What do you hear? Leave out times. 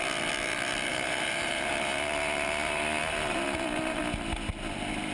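Dirt bike engine racing around a flat-track oval, close to the microphone.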